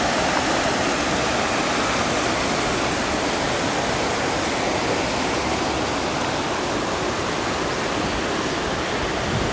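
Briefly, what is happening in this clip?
Steady rushing of river water: an even, continuous noise that holds at one level without pauses.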